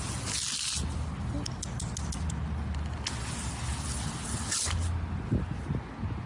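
Short hissing spurts of water from a garden hose pistol-grip spray nozzle, one near the start and another just before the end, with a few sharp clicks in between, over a low rumble.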